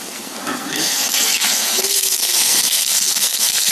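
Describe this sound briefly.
Small fish frying in oil in an iron karahi, a metal spatula scraping and tapping as it stirs.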